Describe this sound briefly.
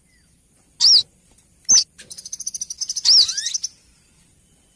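Female brown-throated sunbird calls, used as a lure to draw in males.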